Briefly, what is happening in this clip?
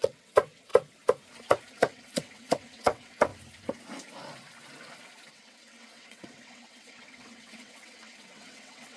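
A machete chopping a stack of banana-stem slices on a wooden block.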